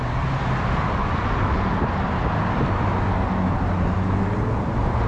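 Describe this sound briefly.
City road traffic: cars driving past on the street, a steady rumble of engines and tyres with a low engine hum that swells as vehicles go by.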